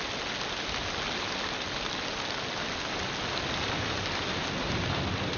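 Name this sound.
rain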